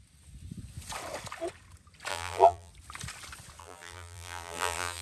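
Hands sloshing and splashing in shallow muddy paddy water, groping through mud and rice stubble in irregular bursts. A short rising squeak about two and a half seconds in is the loudest moment.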